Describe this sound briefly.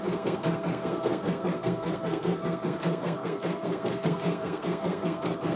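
CNY E900 portable computerised embroidery machine stitching a design on hooped fabric: a fast, even needle rhythm over a steady motor hum.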